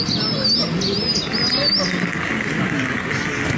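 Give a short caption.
A Malinois-type dog barking.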